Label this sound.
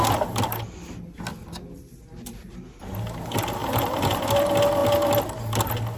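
sewing machine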